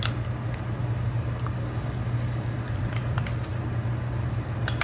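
A steady low hum with a few light clicks of a utensil, and a quick cluster of taps near the end, as tomato paste is spooned into a pan of rice and water.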